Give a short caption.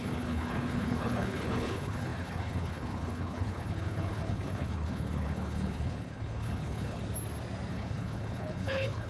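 City street traffic.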